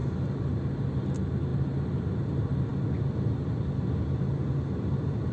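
A car engine idling in a traffic jam, a steady low hum heard from inside the cabin.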